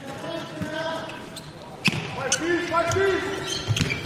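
Handball match sound in an empty sports hall: the ball knocking on the court floor as it is dribbled and passed, the sharpest knock about two seconds in, with players shouting to each other and no crowd noise.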